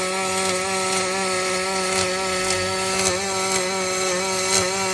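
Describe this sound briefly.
Aluminium MIG welding arc burning continuously.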